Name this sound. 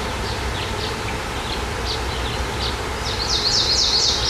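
bird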